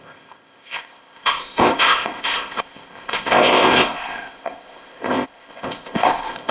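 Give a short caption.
Loose steel pieces and bar stock clanking and clattering as they are picked up and set down in turn.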